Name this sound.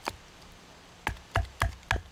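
batoning knife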